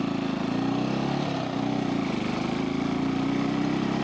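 Brixton Felsberg 250's single-cylinder engine running as the motorcycle rides off at low speed, its pitch wavering slightly, with a brief dip about one and a half seconds in.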